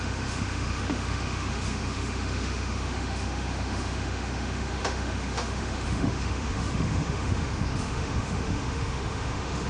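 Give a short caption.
Komatsu WA100 wheel loader's diesel engine running steadily, with faint clicks here and there.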